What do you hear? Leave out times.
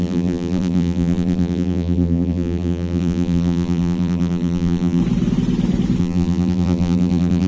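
SOMODE vibration plate exercise machine running with a person standing on it: a steady low motor hum.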